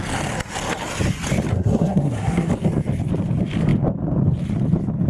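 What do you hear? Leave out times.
Radio-controlled monster truck driving across a dirt course, its motor running with a continuous, fluctuating sound.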